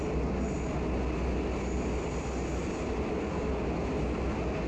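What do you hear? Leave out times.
Prague metro train running between stations, heard from inside a packed car: a steady loud rumble of wheels and running gear.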